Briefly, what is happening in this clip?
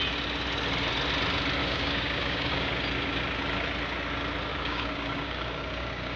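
Diesel engine of a Hyundai crawler excavator running steadily as it loads a tipper trailer.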